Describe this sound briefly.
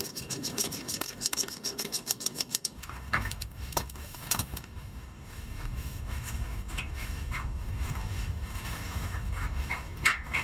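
Socket ratchet clicking rapidly as an already loose exhaust nut on the catalytic converter's tail-pipe flange is backed off.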